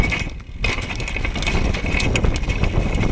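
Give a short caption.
Downhill mountain bike with a Marzocchi Shiver DC suspension fork being ridden fast over rough ground, heard close to the front wheel: a steady rumbling, rattling noise full of small sharp knocks.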